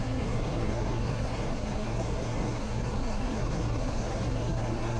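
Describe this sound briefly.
Steady background noise with a low hum, unchanging throughout.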